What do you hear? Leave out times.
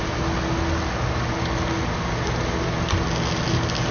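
Egg and shredded cheese sizzling steadily on the hot plates of a mini waffle maker.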